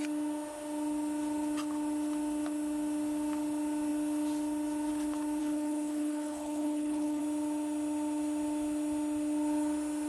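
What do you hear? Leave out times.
Hydraulic press's pump running with a steady hum throughout. A few sharp clicks.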